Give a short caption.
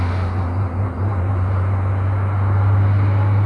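Heavy truck passing close with a deep, steady engine drone.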